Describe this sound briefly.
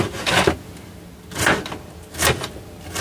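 Knife slicing green bell pepper into pieces on a plastic cutting board.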